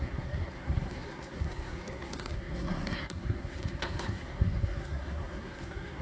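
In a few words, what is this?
room hum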